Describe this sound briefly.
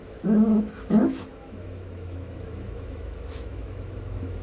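Chihuahua puppy growling while being petted.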